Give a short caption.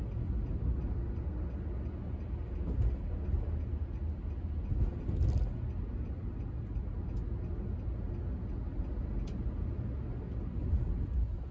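Steady low road and engine rumble of a car cruising at highway speed, heard from inside the cabin, with a few brief faint clicks.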